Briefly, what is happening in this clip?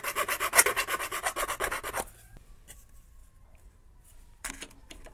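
Small needle file rasping back and forth in a hole cut in thin aluminium sheet, in quick strokes and short bursts, cleaning up a hole cut slightly off its mark.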